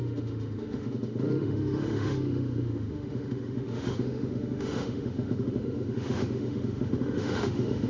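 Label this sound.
motorcycle engine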